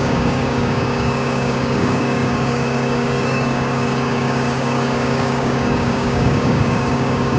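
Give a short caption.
Steady mechanical drone of running machinery: a low hum holding several fixed tones over a constant hiss.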